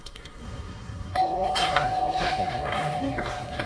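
Two-tone doorbell chime: a higher note sounds about a second in, and a lower note joins half a second later, both ringing on steadily. Footsteps on a hard hallway floor come under the chime.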